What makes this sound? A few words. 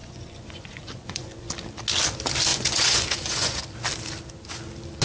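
footsteps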